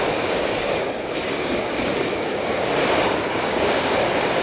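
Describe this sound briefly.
A snowboard sliding and carving over snow, with wind rushing across the camera microphone.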